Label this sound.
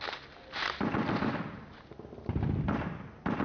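airsoft gun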